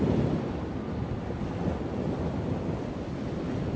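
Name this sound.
ocean waves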